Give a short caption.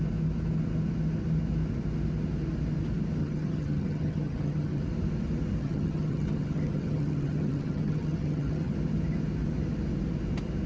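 Steady cabin rumble and hum inside a Boeing 737-700 during pushback.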